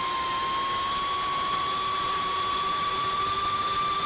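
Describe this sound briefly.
Motors and propellers of a 3-inch FPV drone whining at a steady throttle, the pitch creeping slowly up.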